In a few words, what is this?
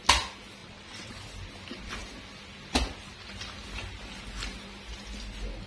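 dough kneading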